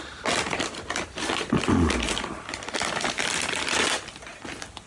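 Crinkling and rustling of a resealable bag of loose-leaf chewing tobacco being handled, an irregular run of crackles with sharper ones about half a second in and near four seconds.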